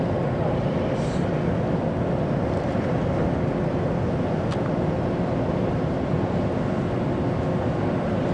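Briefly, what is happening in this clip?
Steady hum of ship's machinery and ventilation heard on an open deck.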